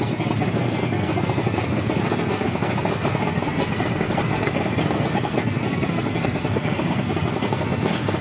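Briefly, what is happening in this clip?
Drag bike motorcycle engines running loud and steady.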